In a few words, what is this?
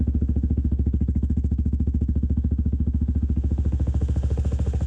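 motorcycle engine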